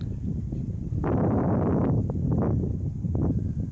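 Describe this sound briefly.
Wind buffeting a phone's microphone outdoors.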